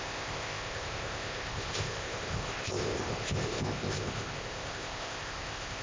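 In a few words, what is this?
footsteps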